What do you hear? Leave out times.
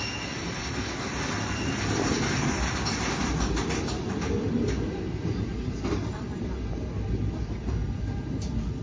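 Berner Oberland Bahn train running, its wheels squealing in high, shrill tones over the steady rumble of wheels on rails.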